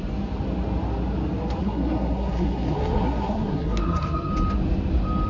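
Caterpillar 313 hydraulic excavator's diesel engine running, heard from inside the cab, with a hydraulic whine gliding up and down near the middle. About three and a half seconds in, the machine's warning beeper starts sounding in a slow series of steady high beeps.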